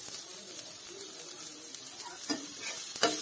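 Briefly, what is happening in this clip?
Chopped onions and tomatoes sizzling in hot oil in a pan, with a spatula scraping and knocking against the pan many times as they are stirred.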